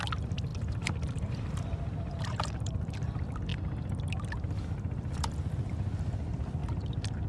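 Gloved hands splashing and sloshing in shallow tide-pool water, lifting out stranded fish, with a few sharp splashes spread through and water dripping. Under it runs a steady low rumble.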